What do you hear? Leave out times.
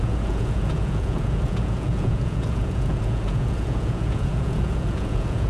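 Steady wind and traffic noise from a snow-covered interstate: a constant rushing hiss over a heavy low rumble.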